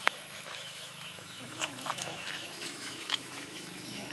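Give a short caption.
Cats and kittens eating fish from a shared plate: scattered wet chewing clicks and the odd tap on the plate.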